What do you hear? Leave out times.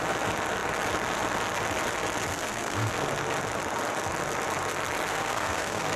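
Steady, dense street noise of a procession crowd, loud and even throughout with no single sound standing out.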